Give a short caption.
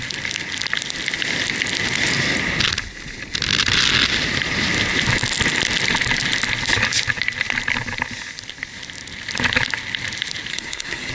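Skis sliding fast over snow, a steady crackling hiss.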